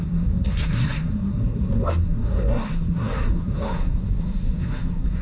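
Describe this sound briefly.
A paintbrush stroking paint onto a painting surface: a series of short, faint scratchy swishes at irregular intervals, over a low steady hum.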